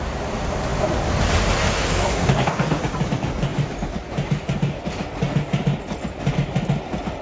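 Steam-hauled train passing close by: a loud rush of noise as Merchant Navy class locomotive 35018 and its coaches go by, then from about halfway a steady rhythmic clatter of wheels over rail joints, coming in quick pairs.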